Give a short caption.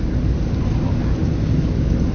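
Low steady rumble of room background noise.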